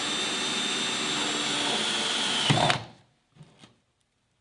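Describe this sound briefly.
Cordless drill with a 5/8-inch paddle bit boring a hole through a plastic kayak deck.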